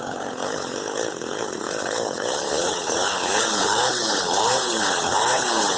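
Mini quad's small engine running, then revved up and down several times in quick succession in the second half, its pitch rising and falling with each blip of the throttle.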